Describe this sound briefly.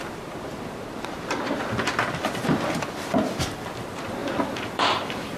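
Parson Russell terrier puppies scuffling and playing: a light patter of paws, claws and scratching on a rug and a cloth bag.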